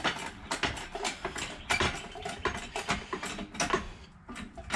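Irregular sharp clicks and knocks, several a second, from parts and a wooden block being handled under the car during rear suspension work.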